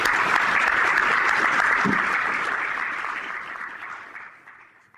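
Audience applauding at the end of a talk, dying away over the last two seconds.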